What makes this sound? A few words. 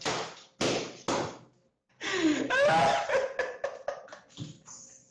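laughter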